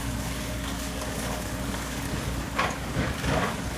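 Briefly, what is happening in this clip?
Samsung crawler excavator's diesel engine running steadily while it demolishes a building, with intermittent crashes, clanks and scraping of metal and debris.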